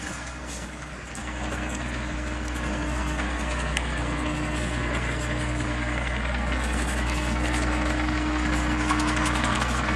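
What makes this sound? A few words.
excavator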